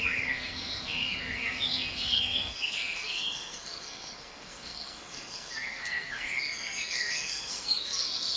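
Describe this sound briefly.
Small birds chirping over a quiet outdoor background.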